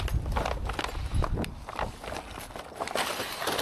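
Plastic-wrapped metal curtain poles being handled out of a skip: crinkling packaging with irregular clacks and knocks as the poles move.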